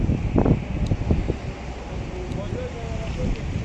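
Gusty wind buffeting the microphone in a strong lodos storm, heard as an uneven low rush throughout. Voices talk nearby in the first second or so, and a fainter voice comes in later.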